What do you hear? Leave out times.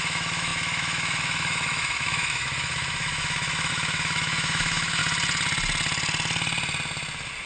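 Motorcycle engines idling and pulling away.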